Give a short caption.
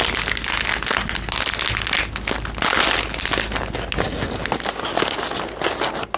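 Packaging of a dog advent calendar crinkling and tearing in quick crackles as a stuck treat is worked out of its compartment.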